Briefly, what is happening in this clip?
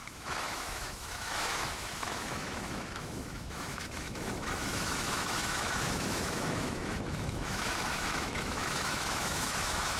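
Wind rushing over the microphone of a camera moving fast down a ski slope, mixed with the scrape and hiss of edges carving on hard snow, swelling and fading with the turns.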